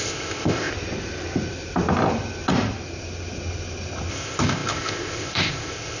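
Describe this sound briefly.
Handling noise as a heavy rubber-jacketed cable is uncoiled and pulled out of a hard plastic equipment case: irregular scrapes and rustles with sharp knocks and clicks against the case.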